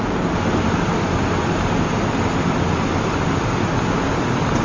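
Steady, even background noise of a commercial kitchen's ventilation and equipment running.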